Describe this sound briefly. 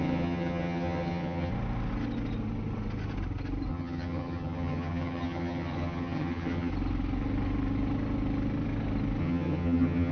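A 2021 Honda Pioneer 520 side-by-side's single-cylinder engine running steadily while driving.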